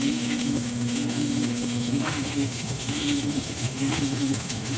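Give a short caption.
Top-load washing machine loaded with towels: a steady motor and pump hum while water streams into the drum and splashes on the load.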